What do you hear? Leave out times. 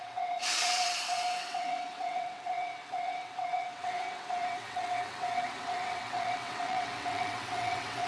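Mizushima Rinkai Railway MRT300 diesel railcar pulling away.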